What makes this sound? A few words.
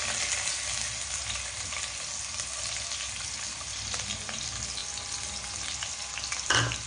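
frying onions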